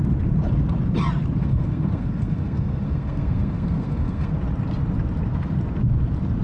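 Steady low rumble of wind on the microphone and the sea around a small boat, with a single thump about five and a half seconds in.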